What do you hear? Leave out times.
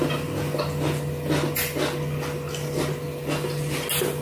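Chopsticks clicking against plates and bowls as people pick at food and eat.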